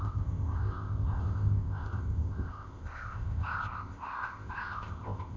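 Crows cawing over and over in a quick series, about three short caws a second, louder about two-thirds of the way through.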